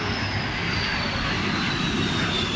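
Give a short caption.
Boeing F/A-18 Super Hornet's twin General Electric F414 turbofans on landing approach. A loud, steady jet rumble sits under a high whine that slides steadily down in pitch.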